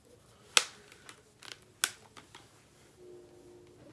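Handling of makeup tools, a plastic compact and a brush: two sharp clicks about a second and a quarter apart, with lighter taps and ticks between.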